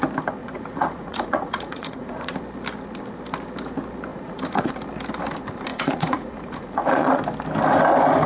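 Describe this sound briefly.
Hard plastic parts of a Transformers Long Haul dump-truck toy clicking and rattling as they are moved by hand.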